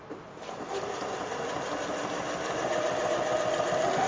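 Janome Jem Platinum 760 computerised sewing machine sewing straight stitch in reverse, with the reverse button pressed. A small click comes just before the machine starts about a second in, and it picks up speed and gets louder toward the end.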